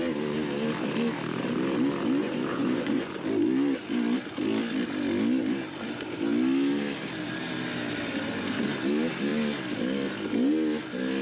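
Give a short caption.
Dirt bike engine revving up and down, its pitch rising and falling again and again through the whole stretch as the rider works the throttle.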